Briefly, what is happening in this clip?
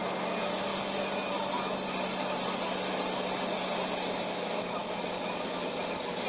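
Caterpillar D6T bulldozer's diesel engine running steadily under load as it pushes mud with its blade: an even drone with a constant hum underneath.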